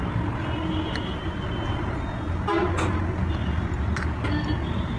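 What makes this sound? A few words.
traffic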